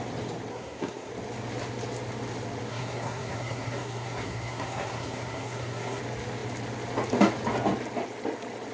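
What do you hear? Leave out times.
Seafood sauce with angel hair pasta simmering and sizzling in a pan.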